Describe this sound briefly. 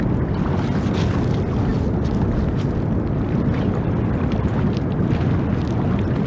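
Steady rush of river water flowing past, an even noise with no distinct events.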